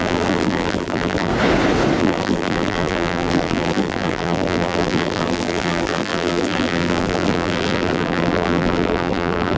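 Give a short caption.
Bombardier R62A subway train pulling out of an elevated station.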